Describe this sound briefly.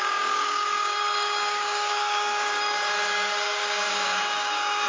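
CNC router spindle milling 6061 aluminium with an end mill on an adaptive toolpath.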